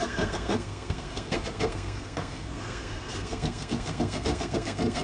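Damp cloth rubbing back and forth over painted pinstriping on a rusted metal glove box door, wearing the paint down so it looks old. It is a run of short scrubbing strokes that come quicker and more evenly in the second half.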